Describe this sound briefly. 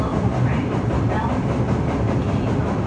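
Toei 5300 series subway train running, heard from inside the car: a steady rumble of wheels on rail with some clickety-clack.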